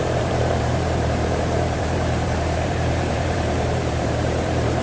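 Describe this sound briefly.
An engine running steadily at idle: a low, even hum with a hiss above it.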